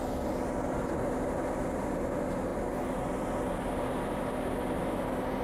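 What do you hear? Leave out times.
Steady city street noise: traffic with a constant low engine-like hum that does not change.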